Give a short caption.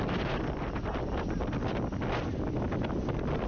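A small aircraft flies low overhead on its landing approach, its engine note falling steadily in pitch as it passes.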